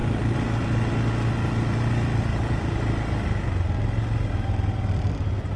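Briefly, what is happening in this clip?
A vehicle engine running under load.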